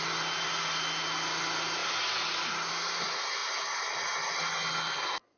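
Cordless drill spinning a bristle brush inside a combi boiler's coiled stainless-steel heat exchanger, scrubbing built-up dust off the coils. It runs steadily for about five and a half seconds, then stops suddenly.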